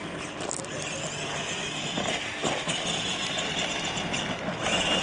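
R/C monster truck driving across dirt: a steady motor whine with a few knocks as it bounces over the ground.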